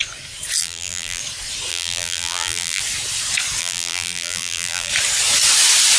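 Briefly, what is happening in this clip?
Crunchy chewing of fried palm grubs as scattered sharp clicks and crackles.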